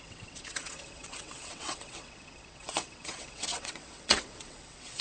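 Soft rustling and scattered light clicks of a clear plastic pocket being handled and moved aside, with a sharper tap a little past four seconds in.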